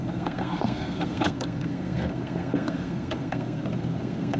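Jeep Wrangler's starter cranking the engine steadily for several seconds, with a few clicks on top. The starter relay is being energized directly through a test light from battery positive, which shows that the circuit from the relay to the starter is good.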